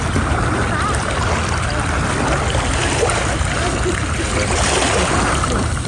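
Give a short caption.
Steady rushing of Lake Superior waves and water at the shore, mixed with wind noise on the microphone.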